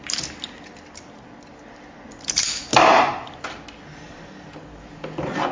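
Hand wire strippers working on a thin wire: small metal clicks, then a louder snap and a short scrape about three seconds in as the insulation is cut and pulled off, with a few more tool clicks near the end.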